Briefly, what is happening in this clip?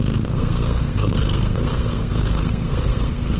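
Domestic cat purring close to the microphone.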